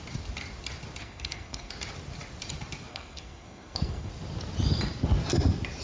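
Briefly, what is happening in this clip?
Screwdriver and small screws clicking and ticking against the aluminium body of an SU carburettor as its suction chamber is fitted and screwed down.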